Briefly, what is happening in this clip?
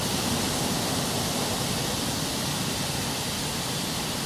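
Steady outdoor background noise: a constant low rumble under a loud, even high hiss.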